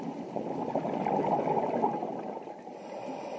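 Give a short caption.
Scuba diver's regulator heard underwater.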